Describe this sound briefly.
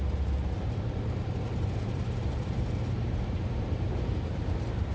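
Coach bus driving at road speed, heard from inside the passenger cabin: a steady low rumble of engine and road noise.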